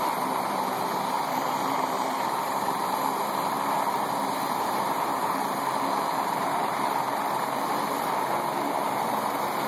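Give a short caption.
Medical helicopter's turbine engine and rotors running steadily on the helipad before lift-off.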